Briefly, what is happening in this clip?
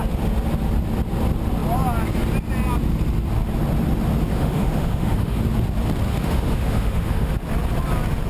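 Loud, steady rush of aircraft engine and wind noise inside a small jump plane's cabin, the door open for the jump.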